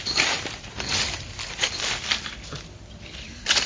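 Hand saw blade scraping and chopping into dry, sandy soil in a series of short strokes, about one or two a second, with a brief lull a little before the end and then a louder stroke.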